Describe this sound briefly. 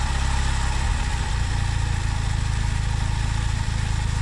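Fiat 126 Bis's 700 cc two-cylinder engine starting from cold.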